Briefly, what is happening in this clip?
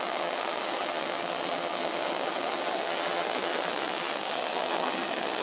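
SBB freight train of loaded ballast wagons passing close by, its wheels running steadily over the rails.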